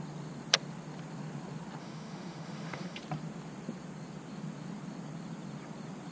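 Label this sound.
water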